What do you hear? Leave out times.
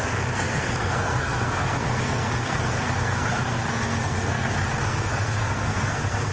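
The four radial piston engines of a B-29 Superfortress running at low power as it taxis.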